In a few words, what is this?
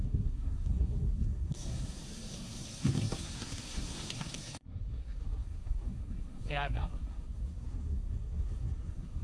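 wind noise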